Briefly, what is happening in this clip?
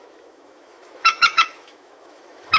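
Recorded lure call of a wetland rail, the kind played to draw paddy-field birds to nets.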